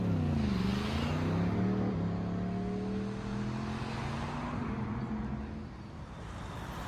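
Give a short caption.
Car engines revving hard as cars accelerate past one after another, their pitch climbing and dropping again and again.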